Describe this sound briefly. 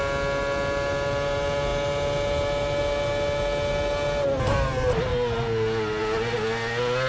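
Formula 1 onboard engine sound spliced from successive seasons, each gear change cutting to an older car: V8s giving way to V10s. The high-revving note climbs steadily through each gear and drops sharply at every upshift.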